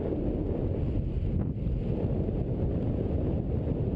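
Steady, loud rush of wind buffeting a paraglider pilot's microphone in flight.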